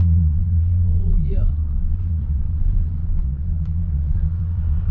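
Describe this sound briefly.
Nissan 350Z's 3.5-litre V6, heard from inside the cabin, freshly tuned. It revs up and falls back through gear changes several times.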